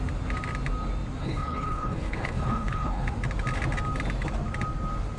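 Excavator's diesel engine running steadily with a low rumble, while a high beeping tone sounds in short dashes about once a second and light clicks and clatter come through.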